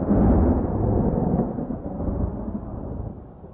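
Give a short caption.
A thunderclap.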